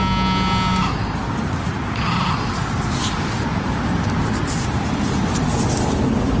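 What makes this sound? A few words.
pinpointer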